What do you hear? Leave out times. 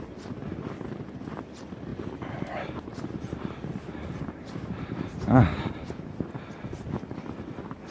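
Footsteps crunching through fresh snow, a steady irregular run of soft crackles from people and dogs walking.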